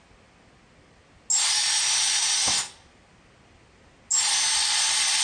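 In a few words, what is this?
brushless motor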